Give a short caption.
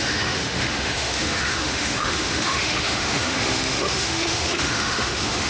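Lawn sprinkler spraying water in a steady hiss.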